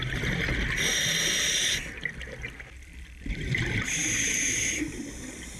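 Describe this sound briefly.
Scuba diving breathing heard underwater.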